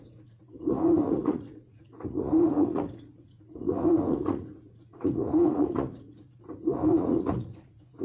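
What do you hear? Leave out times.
Samsung washing machine in its wash cycle, water and a wet comforter sloshing in the drum.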